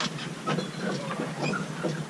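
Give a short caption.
Cabin of a sailboat under way at sea: a steady low hum with scattered small clicks, knocks and creaks from the boat's fittings and gear.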